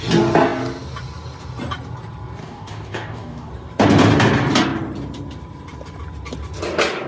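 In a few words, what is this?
bang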